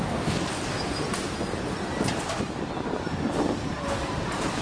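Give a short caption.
Zipper carnival ride running, moving its caged cars round past the loading platform: a steady mechanical rumble and rattle with repeated clanks.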